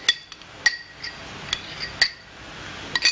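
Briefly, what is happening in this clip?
Metal tongs clinking against a ceramic serving platter as grilled chicken pieces are set down on it: about ten sharp, ringing clinks at irregular intervals, some in quick pairs.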